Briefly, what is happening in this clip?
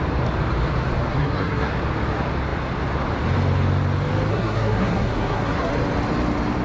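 Car engines on a busy street.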